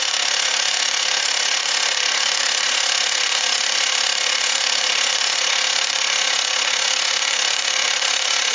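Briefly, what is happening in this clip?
Excavator-mounted hydraulic top-hammer rock drill boring into rock: the drifter hammers and turns the drill rod steadily without a break, a mostly high-pitched mechanical noise with little low rumble.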